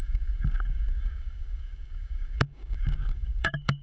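Wind rumbling steadily over the microphone of a GoPro Hero 3 on a moving snowkiter, with three sharp knocks in the second half, the last two close together.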